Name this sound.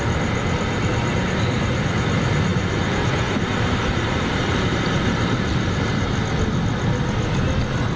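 noise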